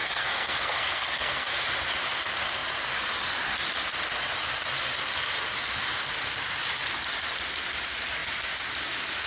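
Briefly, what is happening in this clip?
HO-scale model train running on its track: the locomotive's motor and wheels give a steady whirring hiss, with rapid small clicks of wheels over rail joints.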